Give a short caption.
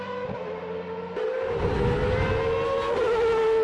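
The Renault Espace F1's Renault RS5 Formula 1 V10 engine at full acceleration, its pitch climbing through the revs and falling back at each upshift, again and again.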